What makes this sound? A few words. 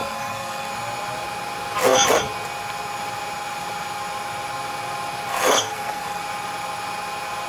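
sewing machine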